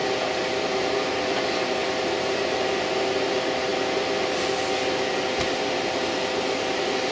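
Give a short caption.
Steady mechanical hum and hiss with a faint two-note whine, unchanging throughout, and a few faint clicks.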